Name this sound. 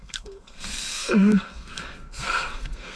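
breathing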